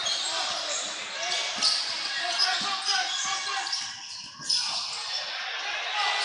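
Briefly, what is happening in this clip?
Indoor basketball game.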